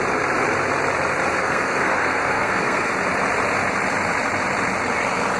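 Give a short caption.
6.6-litre Duramax V8 diesel idling steadily and loudly, heard close up with the hood open.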